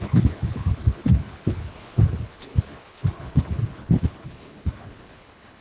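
A string of irregular short, low thumps, about a dozen, coming through the meeting audio and stopping about five seconds in.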